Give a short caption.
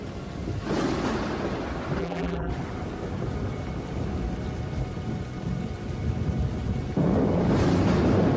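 Thunderstorm.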